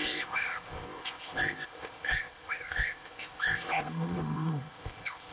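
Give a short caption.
Animals calling.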